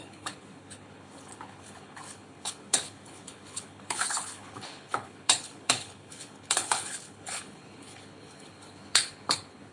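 Steel spoon stirring and scraping cooked rice and milk in a stainless steel bowl, with irregular clinks of the spoon against the bowl.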